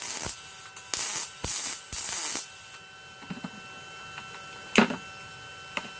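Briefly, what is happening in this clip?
MIG welder tack-welding a steel rod onto an oil filter.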